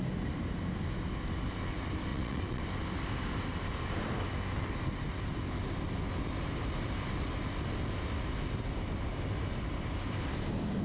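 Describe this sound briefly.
Honda Twister 250's single-cylinder engine running under way, its note rising and falling a few times, with wind rushing over the microphone.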